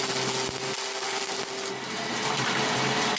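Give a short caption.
Steel parts struck with a hammer in several quick runs of sharp blows, with single knocks between.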